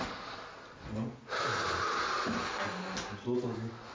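A person breathing out hard close to the microphone: one long breathy rush lasting about a second and a half, starting about one and a half seconds in, with brief low voices before and after it.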